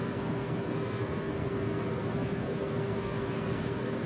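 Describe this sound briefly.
A motor running with a steady hum and one constant mid-pitched tone over an even noise, unchanging throughout.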